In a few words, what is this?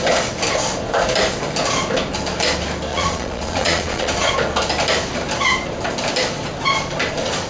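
robot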